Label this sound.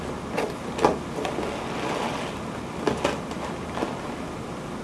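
tissue paper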